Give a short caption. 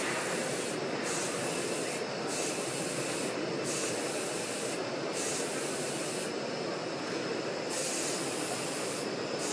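Marchesini packaging machine running: a steady mechanical clatter of its conveyors and transfer arms.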